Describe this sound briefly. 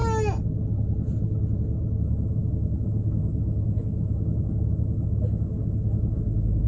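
Steady low rumble inside a car.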